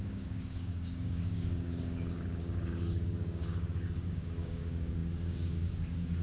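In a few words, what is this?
motor hum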